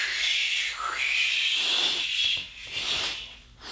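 A man's long, forceful exhalation through the mouth, a steady hiss of air emptying lungs filled by a full breath taken into the belly, then the mid-chest, then the upper chest. It weakens about two and a half seconds in and tails off near the end.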